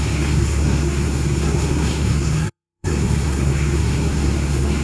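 Steady low engine hum. It cuts out completely for a moment about three seconds in, then resumes.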